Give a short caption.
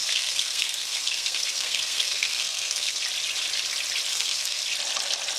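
Almond-breaded Gouda sticks shallow-frying in hot vegetable oil in a skillet: a steady crackling sizzle.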